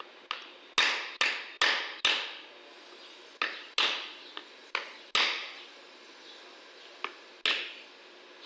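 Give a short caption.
Hammer blows on the wooden back of a wire brush held as a buffer against a wheel hub, driving the new ABS sensor cap onto the hub bearing.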